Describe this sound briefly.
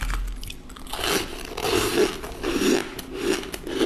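Close-miked biting and crunching of chunks of frosty, coloured frozen ice, with repeated crackly crunches and chewing.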